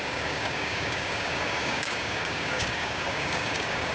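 Fire engine's diesel engine running steadily at the scene, with a few sharp clicks over it.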